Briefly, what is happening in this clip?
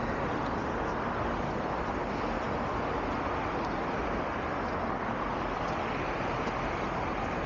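Steady city street noise: car traffic running along a busy avenue, with voices of passers-by mixed in.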